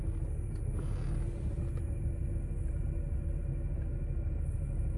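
A long, hard draw on a Fryd disposable vape cart: a faint high hiss of air pulled through the device, which has to be inhaled hard to fire. It sits over a steady low rumble.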